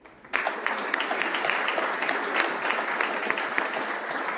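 Audience applauding. It starts suddenly about half a second in, with a few loud sharp claps standing out, then settles into steady, dense clapping.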